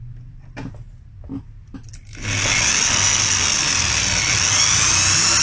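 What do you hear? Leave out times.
Scattered clicks and knocks.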